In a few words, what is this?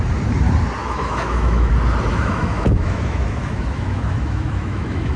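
knock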